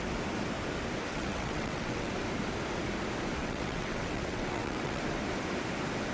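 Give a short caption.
Typhoon wind and rain heard over several short clips: a steady rush of floodwater cascading down outdoor steps.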